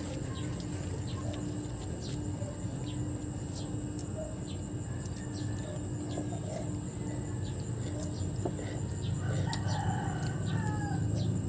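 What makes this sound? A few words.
rooster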